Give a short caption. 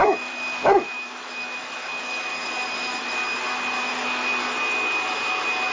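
Corded electric leaf blower running steadily, a constant high-pitched whine over a low hum, as it blows a wet dog's fur dry.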